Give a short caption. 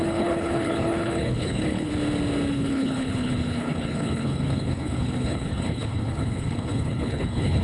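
Onboard engine of a winged open-wheel race car at racing speed.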